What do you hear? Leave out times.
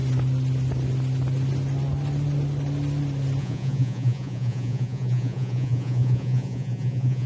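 Jet ski engine running steadily at speed.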